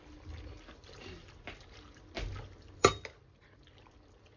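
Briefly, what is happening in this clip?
A metal slotted spoon stirring bow-tie pasta and cream in a stainless steel pot, with frequent clinks and scrapes of the spoon against the pot.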